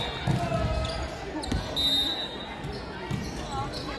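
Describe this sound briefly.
Volleyball match play in a sports hall: a ball struck and bouncing several times.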